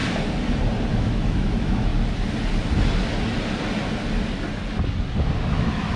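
Hurricane-force wind of a Mediterranean hurricane (medicane) gusting steadily, buffeting the microphone with a heavy low rumble.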